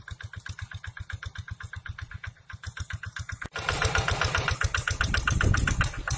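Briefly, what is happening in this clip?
Single-cylinder diesel engine of a walk-behind two-wheel hand tractor running steadily under load while it pulls a plough through dry soil, with an even, fast chug.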